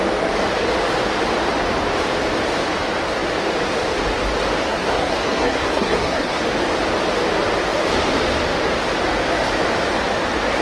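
Steady rush of splashing water from swimmers racing butterfly in an indoor pool.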